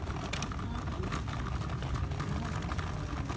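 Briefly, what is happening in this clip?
Steady low rumbling noise with scattered faint clicks.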